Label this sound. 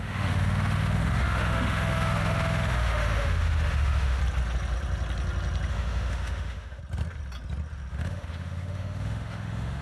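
machine gun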